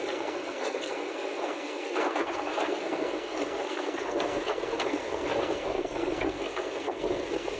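JCB backhoe loader's diesel engine running steadily while its backhoe bucket digs into broken stone slabs, with rattles and scrapes of stone, loudest about two seconds in.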